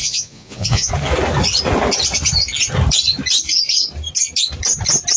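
A flock of lovebirds chattering with rapid, shrill, high-pitched chirps, with a flurry of wingbeats about a second in as several take off from a nest box.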